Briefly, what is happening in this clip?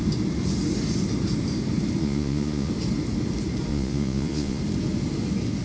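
Steady low rumble of jet engines and rushing air heard from inside an airliner cabin, a Boeing 737 on its landing approach.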